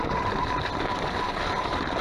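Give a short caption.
Kona mountain bike ridden fast over a rough dirt trail dusted with snow and leaves: continuous tyre rumble.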